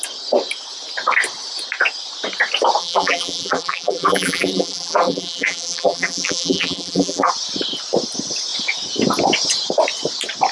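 Scattered light clicks and knocks from fishing tackle and movement in a small aluminium jon boat, coming irregularly several times a second, over a faint steady high-pitched hiss.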